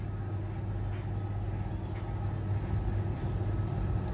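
Steady low hum of a small electric motor, even and unchanging throughout.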